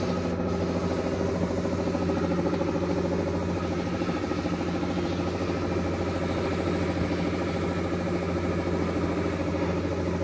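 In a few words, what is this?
motor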